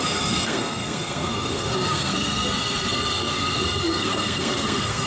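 A 10¼-inch gauge miniature steam locomotive hissing steam as it is driven slowly along the track, with a steady high ringing tone running through the hiss.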